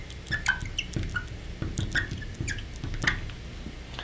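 A marker squeaking and tapping on a glass lightboard as a word is written out: a string of short, high squeaks, several each second.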